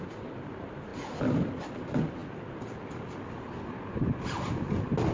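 A few short, sharp knocks and clicks as a handheld drill and screws are worked against the panels of a laminated wooden box: one louder knock about a second in, then a quick run of clicks near the end.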